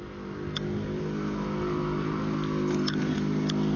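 ATV engine running under throttle. It grows louder over the first second, then holds a steady pitch, with a few sharp knocks along the way.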